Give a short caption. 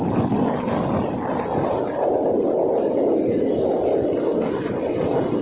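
Wind buffeting a moving camera's microphone: a loud, rough, uneven rumble with no steady pitch.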